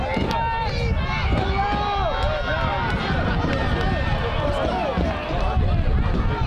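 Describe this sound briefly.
Many voices shouting and calling over one another from the football sideline.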